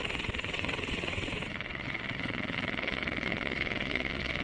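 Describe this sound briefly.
Marine Corps CH-53E Super Stallion heavy-lift helicopter running: a steady rotor and three-turboshaft-engine noise with a high turbine whine.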